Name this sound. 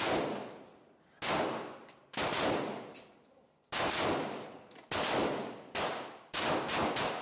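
gunshot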